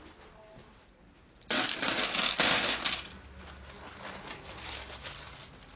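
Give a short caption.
A heap of metal coins clinking and scraping on a wooden counter as a hand scoops and spreads them. It comes in three bursts.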